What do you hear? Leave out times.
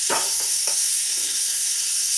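Soft wet squelches and faint knocks of raw meat pieces being dipped and turned in a thick marinade in a plastic bowl and laid on a metal baking tray.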